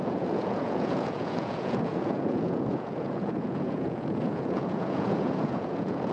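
Steady wind noise rushing over the microphone on a moving moped, with a brief dip in loudness about two and a half seconds in.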